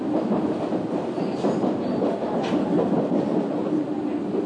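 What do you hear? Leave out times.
Nishitetsu 313-series electric railcar running, heard inside the car above its motor bogie: a steady Cardan-drive motor and gear whine over the rumble of the wheels.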